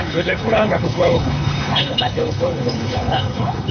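People talking, with a low steady rumble underneath from about one and a half seconds in.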